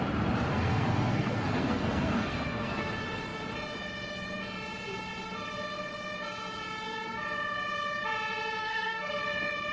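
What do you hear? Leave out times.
German fire truck's two-tone siren (Martinshorn) sounding, switching steadily back and forth between two pitches.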